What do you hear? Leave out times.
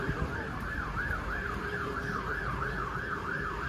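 Emergency vehicle siren in fast yelp mode.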